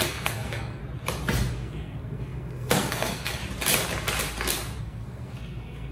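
Cats playing rough: paws tapping and scraping against a cabinet door and a laminate floor, a string of irregular knocks and scuffles that is busiest in the middle.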